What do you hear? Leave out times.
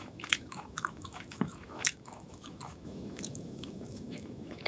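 Close-miked chewing of soft chocolate cake with cream, with many sharp wet mouth clicks and smacks throughout.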